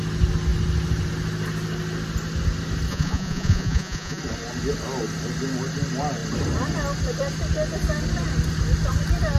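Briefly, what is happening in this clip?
An engine idling steadily with a low hum.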